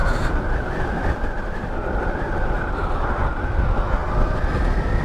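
Steady rushing wind noise and road rumble at speed on a Zero SR/S electric motorcycle, with no engine note; the sound stays even throughout.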